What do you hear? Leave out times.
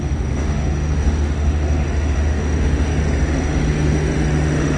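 Passenger train hauled by a D20E diesel locomotive rolling past, with a steady low engine drone and wheels clicking over the rail joints.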